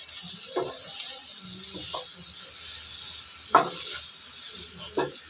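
Vegetables and vermicelli sizzling in a hot frying pan as a wooden spatula stirs and mixes them, with a few short scrapes against the pan, the loudest about three and a half seconds in.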